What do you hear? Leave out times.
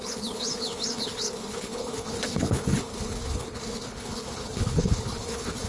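Steady, dense buzzing of a swarm of honeybees flying in the air and around a hive, with occasional low bumps on the microphone.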